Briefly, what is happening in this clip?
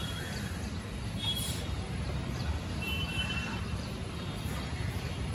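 Steady low rumble of outdoor urban ambience, with a few short, faint high chirps.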